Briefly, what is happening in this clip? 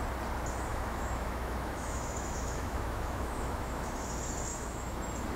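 Forest ambience.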